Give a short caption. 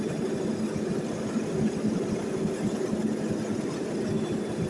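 Cabin noise of a small high-wing propeller plane in flight: a steady engine and propeller drone with an even rushing noise.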